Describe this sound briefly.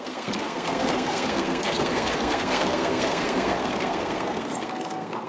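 Heavy equipment dumping rock fill into floodwater: three long rushes of tumbling, clattering rubble and splashing water, from a loader bucket and a tipping dump truck, with scattered knocks of stone in between. Diesel machinery runs underneath.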